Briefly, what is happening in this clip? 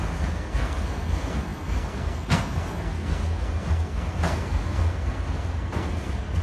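Autorack freight cars rolling past on the rails: a steady low rumble, with a few sharp clacks from the wheels.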